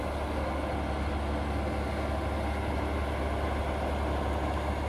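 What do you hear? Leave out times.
Caterpillar D7F bulldozer's diesel engine running steadily under load as the dozer pushes brush with its blade.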